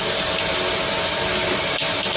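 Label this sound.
bench grinder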